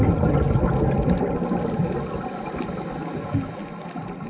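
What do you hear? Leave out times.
Underwater sound picked up through a camera housing on a scuba dive: the gurgling and rushing of exhaled regulator bubbles. The sound shifts abruptly a few times.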